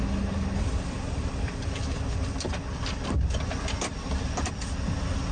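Scania V8 truck engine idling steadily, with a loud thump about three seconds in and a few sharp clicks and knocks around it.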